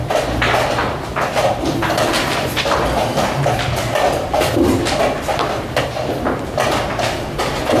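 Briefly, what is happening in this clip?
Wooden chess pieces clacking onto boards and chess clocks being tapped during blitz play, many quick sharp clicks throughout, over a steady murmur of voices in a large hall.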